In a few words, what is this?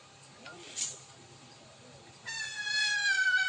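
people yelling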